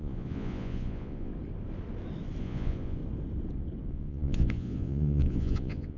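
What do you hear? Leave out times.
Wind of flight buffeting the microphone of a camera held out on a pole during a tandem paraglider flight, a steady low rush.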